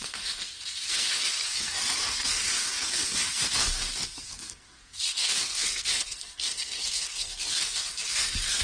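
Bubble wrap and plastic packaging crinkling and rustling as hands handle them, with a brief pause about five seconds in.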